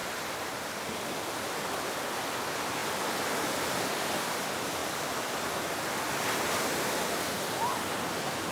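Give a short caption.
Surf on a sandy beach.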